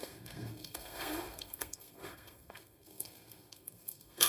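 A bare hand squishing and mashing bananas into a thick tamarind-jaggery pulp in a metal pot, with soft wet squelches. One sharp click near the end.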